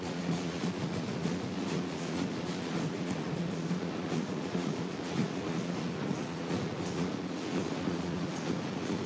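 Brazilian samba drum group (batucada) of surdo bass drums and other metal-shelled drums playing a loud, dense, driving rhythm without a break.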